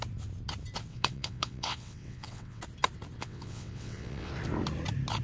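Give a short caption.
Irregular sharp clicks, snips and scrapes of hand tools working through vegetation.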